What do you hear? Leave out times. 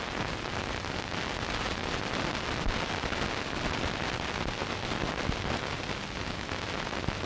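Steady hiss and crackle from the transfer of a silent film.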